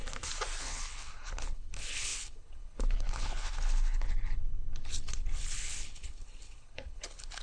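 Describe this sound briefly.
A sheet of paper rustling, sliding and crackling under the fingers as it is folded and creased into a paper airplane.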